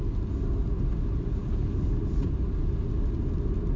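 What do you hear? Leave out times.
Car driving on a wet road, heard from inside the cabin: a steady low rumble of engine and tyres.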